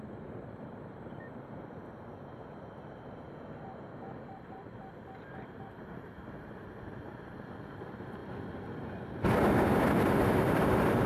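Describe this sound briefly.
Hot air balloon's propane burner firing.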